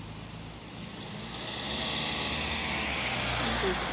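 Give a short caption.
Road traffic recorded on a phone.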